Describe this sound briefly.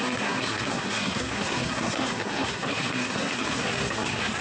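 Chopped jackfruit cooking in a pot, bubbling steadily, with a wooden spatula scraping and knocking as it is stirred, over a low steady hum.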